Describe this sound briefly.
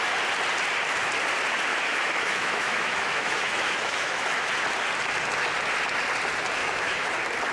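An audience applauding steadily.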